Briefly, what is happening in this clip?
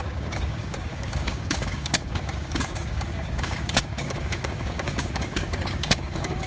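Several antique stationary gas engines running together, a steady low rumble with irregular sharp exhaust pops as they fire, typical of hit-and-miss engines.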